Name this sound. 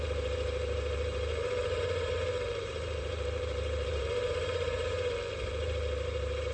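lathe motor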